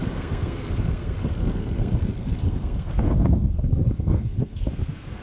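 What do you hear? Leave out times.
Wind buffeting the microphone, a steady low rumble.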